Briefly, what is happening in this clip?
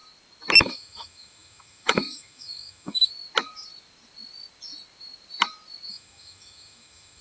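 A series of irregular sharp clicks and taps, about a dozen.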